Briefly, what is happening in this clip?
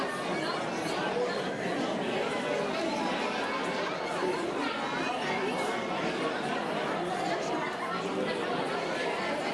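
Crowd chatter in a large room: many people talking at once, overlapping voices as they greet one another.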